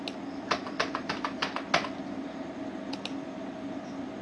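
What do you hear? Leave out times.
Typing on a computer keyboard: quick runs of key clicks in a few short bursts with pauses between, over a steady low hum.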